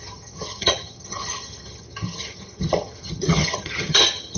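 A hand mixing raw prawns with chopped onion, tomato and spice paste in a metal pot: soft wet squishing and rustling, broken by scattered clinks and knocks against the pot. The loudest knock comes just after four seconds.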